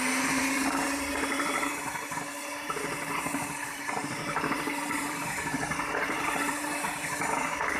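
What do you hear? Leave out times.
Electric hand mixer running at a steady speed, its twin beaters whisking mango purée into whipped cream, a steady motor whine with frequent light knocks of the beaters against the bowl.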